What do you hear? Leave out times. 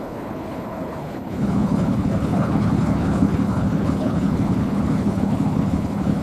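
A coach bus driving on a wet road: a steady hiss from the tyres on wet tarmac, with the engine underneath.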